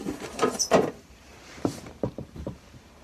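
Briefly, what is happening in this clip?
Clear acrylic football display cases being handled, set down and picked up: scattered clicks, taps and knocks with rustling between them.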